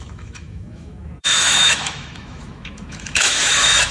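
Cordless impact wrench runs in two short bursts, each about half a second, with a steady whine: one about one and a half seconds in, and a louder one near the end that opens with a sharp knock. The bolts are being run out of a VW 0AM DSG transmission's clutch-side cover. Light metallic clicks of tool and bolts come in between.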